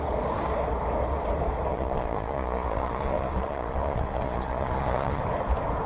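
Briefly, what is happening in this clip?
Steady rushing noise of riding a bicycle into the wind: wind buffeting the handlebar-mounted camera's microphone, mixed with cars passing on the roadway alongside.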